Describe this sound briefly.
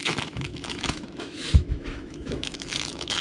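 Foil trading-card pack wrapper being crinkled and torn open by hand.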